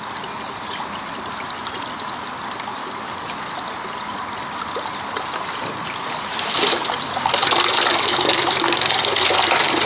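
Water trickling and gurgling around an aluminum canoe's hull as it moves under a small electric trolling motor. The water sound grows louder about seven seconds in.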